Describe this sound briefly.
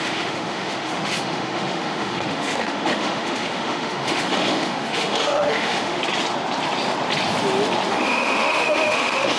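Outdoor background noise with scattered rustles and clicks and indistinct voices in the distance.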